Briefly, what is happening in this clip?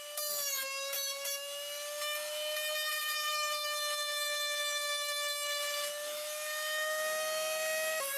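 Dremel rotary tool with a sanding bit running with a high, steady whine while grinding the rear glass off an iPhone 8. Rasping spells come as the bit bears on the glass, and the whine dips a little in pitch under the load.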